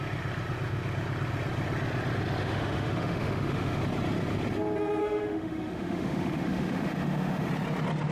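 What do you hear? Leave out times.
Diesel-electric locomotive hauling passenger coaches drawing closer, its engine drone growing louder.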